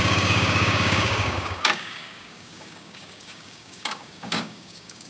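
Motor scooter engine running steadily, then stopping about one and a half seconds in with a sharp click. A couple of light clicks follow.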